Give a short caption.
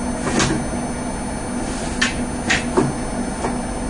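Steady electrical hum from a running plasma tube kit, with a few scattered knocks and clicks.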